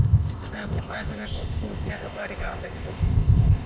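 Steady low rumble of road traffic under quieter voices talking.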